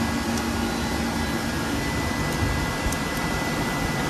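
Steady whirring hiss of running equipment cooling fans, with a few faint light clicks of a screwdriver driving a screw into a sheet-metal battery-module cover.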